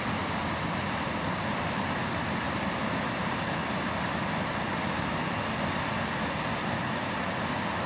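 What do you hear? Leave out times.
Steady rush of water from a fast creek and a small waterfall spilling over a mill dam.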